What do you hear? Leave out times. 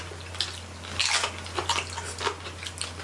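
Several people biting and chewing crispy roasted pig (lechon) close to the microphone.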